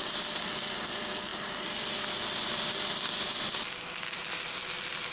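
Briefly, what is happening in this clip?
Kobe beef sirloin tips searing in a hot cast iron skillet, a steady sizzle.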